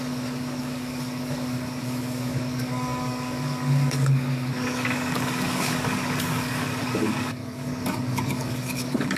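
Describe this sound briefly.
A steady low hum from a running motor or fan, with scattered short clicks and light scrapes of a spoon and spatula against a non-stick frying pan while pancakes are spooned and flipped.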